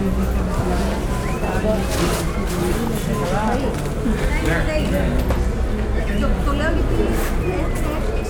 Kallidromiou street, Athen - market day, walking
market day at Kallidromiou street, a friendly place, fruit and food sellers sind sometimes and communicate accross their stands. Short walk along the market course.
(Sony PCM D50, DPA4060)
9 April, ~10:00